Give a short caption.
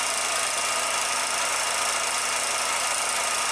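A machine running steadily under a constant hiss, with a faint high whine, unchanging throughout.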